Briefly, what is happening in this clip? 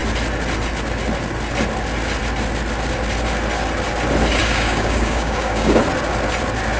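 Inside a Stadler FLIRT passenger train on the move.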